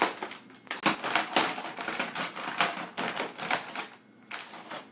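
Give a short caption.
A puppy pawing and nosing at a stiff plastic dog-food bag on a tile floor, the bag crinkling and crackling in irregular bursts.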